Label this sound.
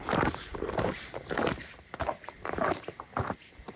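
footsteps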